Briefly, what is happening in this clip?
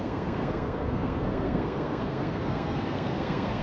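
Small waves breaking and washing up over the shallows of a sandy beach: a steady, unbroken rush of surf.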